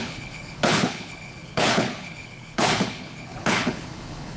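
Five hammer blows, about one a second, on a dented aluminum car fender backed by a sledgehammer held as a dolly, each strike ringing briefly in the sheet metal. The blows are driving the dents and creases back out of the annealed aluminum panel.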